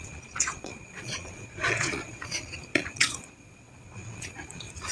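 Wet, close-up chewing of a mouthful of mie goreng instant fried noodles, with scattered small clicks and smacks, pausing briefly past the middle.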